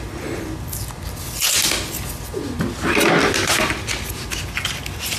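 A roll of masking tape being handled and fitted onto a plastic hand masker: two short rasps of tape peeling off the roll, about one and a half and three seconds in, with a few light clicks and knocks between.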